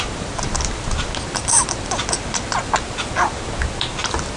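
Scattered faint computer clicks and light taps over a steady microphone hiss, with one sharper click about four seconds in.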